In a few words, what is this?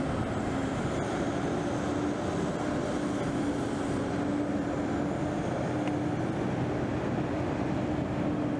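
heavy machinery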